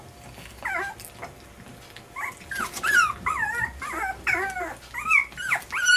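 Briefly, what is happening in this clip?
A litter of three-week-old French bulldog puppies whimpering and squealing.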